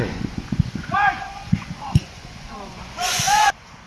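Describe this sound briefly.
Shouts across an outdoor football pitch: several short, high-pitched calls.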